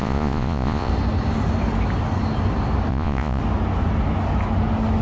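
Steady low rumble of outdoor city background noise, with a few faint, brief high-pitched chirps.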